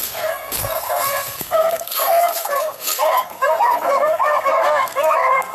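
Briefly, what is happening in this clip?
Dog barking over and over in quick bursts.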